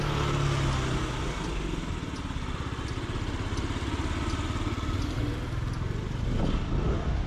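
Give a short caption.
Street traffic.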